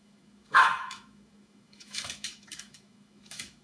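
A Boston terrier gives one sharp, loud bark about half a second in while play-wrestling, followed by a few faint short clicks and scuffles from the dogs.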